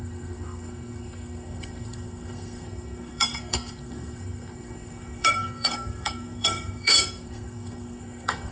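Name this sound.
cutlery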